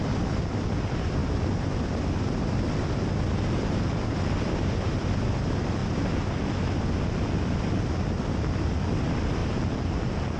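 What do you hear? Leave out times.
Jabiru J160's four-cylinder Jabiru 2200 engine and propeller running steadily in flight, under heavy wind rush on an exterior-mounted microphone.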